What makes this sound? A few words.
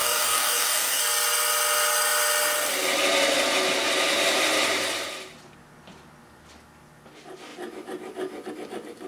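band saw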